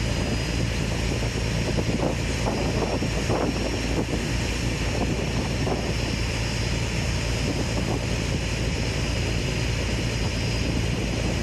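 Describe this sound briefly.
Motorboat engine running steadily close by, with water rushing along the hull.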